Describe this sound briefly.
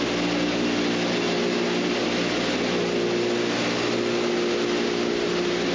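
Loud, steady whir of many cooling fans in a crypto-mining container, with several low hum tones that swell and fade against each other.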